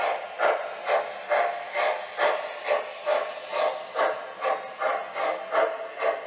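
An MTH Rail King Pennsylvania 2-8-0 model steam locomotive's Proto-Sound 2.0 sound system playing steady steam chuffs, a little over two a second, as the model runs along the track.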